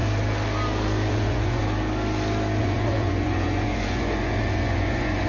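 A boat's 40 hp outboard motor running steadily while underway, a constant low drone.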